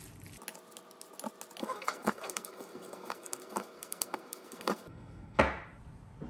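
Wooden spoons mixing bibimbap rice in a stainless steel bowl: many small clicks and scrapes of the wood against the steel. A few louder knocks follow near the end.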